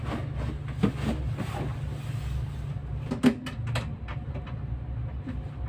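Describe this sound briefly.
Steady low machinery hum, with irregular metallic clicks, taps and knocks as hand tools and metal parts of a refrigeration evaporator unit are handled during repair work.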